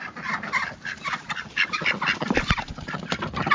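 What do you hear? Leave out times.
A small flock of backyard ducks, white-crested and khaki Campbell-type, quacking rapidly and continuously, many calls overlapping.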